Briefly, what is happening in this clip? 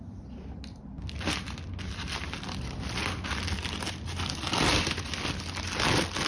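Plastic packaging crinkling and rustling in irregular bursts as hands rummage in a plastic courier mailer bag and handle a kitchen towel in its clear plastic wrap.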